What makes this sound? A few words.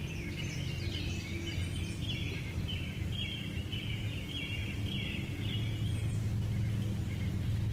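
birds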